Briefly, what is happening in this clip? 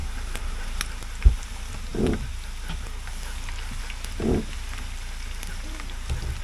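A steady hiss.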